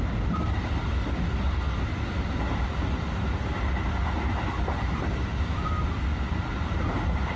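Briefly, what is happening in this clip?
Interior running sound of a JR 223 series 2000 electric multiple unit at speed: a steady low rumble with a faint steady high tone, scattered knocks, and the clack of a flat spot worn on a wheel.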